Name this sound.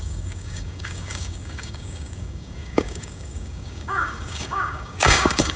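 axe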